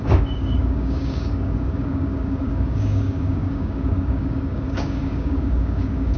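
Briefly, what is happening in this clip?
Rubber-tyred Bombardier Innovia APM 300 people-mover train running along its concrete guideway, heard from inside the car: a steady rumble with a constant motor hum and a few sharp knocks.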